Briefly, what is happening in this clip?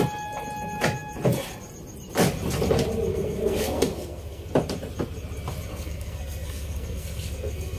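Plastic knocks and clicks as the top housing of a twin-tub washing machine is pressed and fitted back onto the cabinet.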